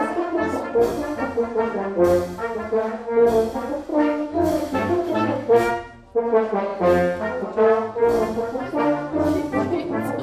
Isny im Allgäu, Schuhplattlerprobe - Schuhplattlerprobe